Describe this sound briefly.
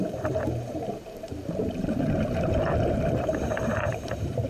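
Scuba diver breathing through a regulator, recorded underwater.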